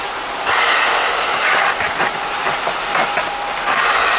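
Handling noise on a workbench: two short hissing bursts, then light clicks and taps as small tools are put down and picked up, over a faint steady hiss.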